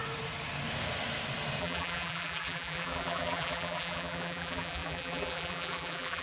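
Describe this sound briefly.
Steam locomotive NM25 moving off with its cylinder drain cocks open.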